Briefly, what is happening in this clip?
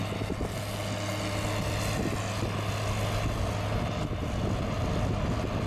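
1997 Case IH 2188 combine's diesel engine running while the machine drives and turns, a steady low drone with rattle.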